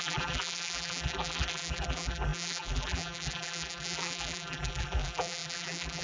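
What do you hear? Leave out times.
Diced onion and pork sizzling in hot oil in a frying pan, stirred with a wooden spoon that scrapes and knocks against the pan now and then.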